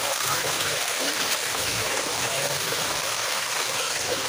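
Shallow forest stream running over rocks: a steady rush of water.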